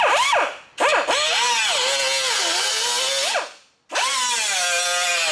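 Pneumatic cut-off wheel cutting through rusted sheet-metal quarter panel. It runs in three bursts, and its whine drops sharply in pitch as the wheel bites into the metal and climbs back as it eases off.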